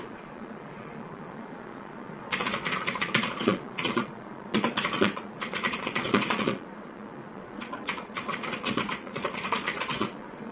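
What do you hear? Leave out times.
Fast typing on a mechanical keyboard.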